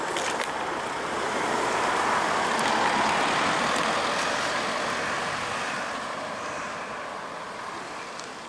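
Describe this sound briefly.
Road traffic.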